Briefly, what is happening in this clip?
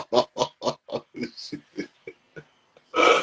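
A man laughing hard.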